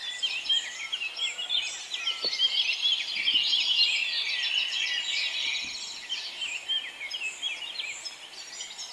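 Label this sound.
birds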